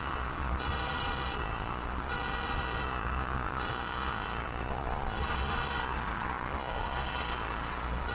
vancouver, granville bridge, car alarm in parking area
in the night on the bridge, a car alarm starts as a transporter tries to hook it away from the parking lot. traffic passing by.
soundmap international
social ambiences/ listen to the people - in & outdoor nearfield recordings